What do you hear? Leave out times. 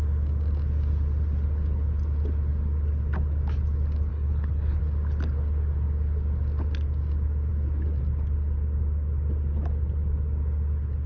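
Sea-Doo personal watercraft engine idling with a steady low rumble, with a few faint ticks over it.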